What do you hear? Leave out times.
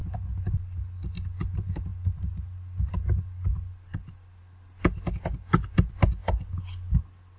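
Computer keyboard typing.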